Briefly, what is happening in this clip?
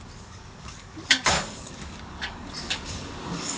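Sharp clicks and knocks of a door being unlocked with a key card and opened.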